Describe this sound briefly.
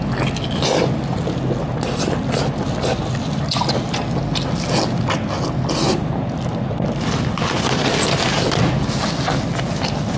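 Close-miked biting and chewing of soft, sauce-covered braised sheep tripe: wet squelching mouth sounds and irregular small clicks, with a few louder wet bursts.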